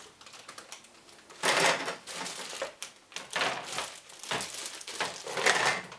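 Hard plastic Doc McStuffins toy doctor's case being handled and opened: clicks and clatter of the plastic lid and parts, with several short bursts of plastic-bag crinkling from the packed contents.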